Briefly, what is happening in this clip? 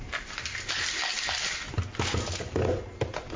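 Personal bullet-style blender: the cup of ice, mango, banana and milk knocks and clatters as it is turned over and pressed onto the motor base.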